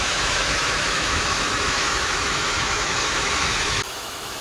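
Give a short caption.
Volcanic fumaroles venting steam with a steady hiss.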